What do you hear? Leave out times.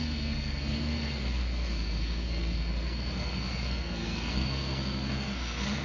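Hino Euro 4 dump truck's diesel engine pulling at low speed over loose, rutted fill, its pitch rising and falling over and over as the throttle is worked, over a steady low rumble.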